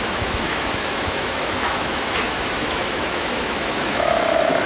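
Steady, even hiss of background noise in a pause between speech, with a brief hum-like tone about four seconds in.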